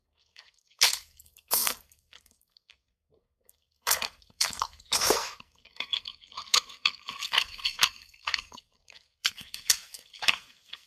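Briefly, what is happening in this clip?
Close-miked eating of spicy instant noodle soup with sliced meat.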